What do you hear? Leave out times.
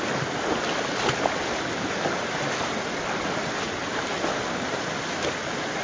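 Fast-flowing rocky stream rushing over stones as whitewater, a loud and steady roar.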